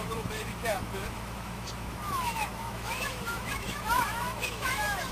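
Steady low hum of the boat's engine running, with children's high-pitched chatter over it, busiest from about halfway through.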